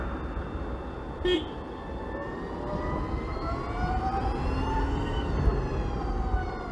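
BMW CE 04 electric scooter's motor whine, rising in pitch as it accelerates from about three seconds in and falling again as it slows, over low wind and road rumble. A short click about one and a half seconds in.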